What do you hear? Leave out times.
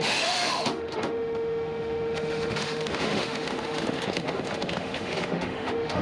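Halverson HWP150 skid-steer firewood processor sawing through a log: its chainsaw bar cuts with a steady whine over the skid steer's engine, with scattered knocks of wood.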